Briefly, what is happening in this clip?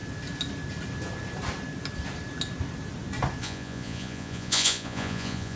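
Metal utensils clinking and tapping against ceramic plates and a steel bowl while dishes are plated.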